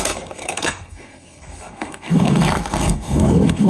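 Hands-on carpet work on a wooden stair: a few sharp clicks near the start, then from about two seconds in a run of repeated dull thumps and rubbing, two or three a second, as the runner is pushed and worked into place.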